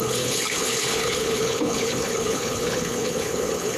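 Milk being poured from glasses, with a light knock about two seconds in.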